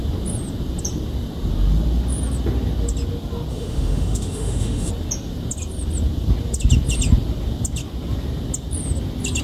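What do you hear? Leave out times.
Canário-do-sertão chick calling from its bamboo nest: many short, high chirps.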